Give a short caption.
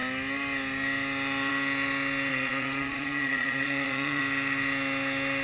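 Polaris PRO RMK snowmobile's two-stroke engine at high revs under load, climbing through deep powder.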